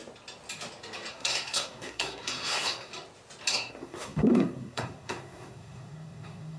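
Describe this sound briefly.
Clicks, knocks and clatter of a styrene sheet and the metal clamp frame of a vacuum forming machine being handled.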